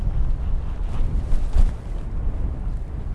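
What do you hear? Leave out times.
Wind buffeting the microphone on an open boat deck, a heavy uneven low rumble, with a faint steady hum and a few small knocks.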